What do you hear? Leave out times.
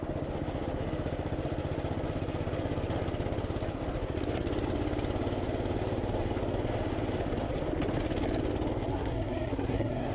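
Off-road vehicle engine running steadily while riding a wet gravel and dirt track.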